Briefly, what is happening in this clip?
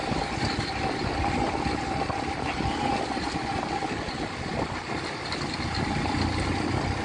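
Small motorcycle engine running while riding over a rocky gravel road, with scattered knocks and rattles as the bike jolts over stones.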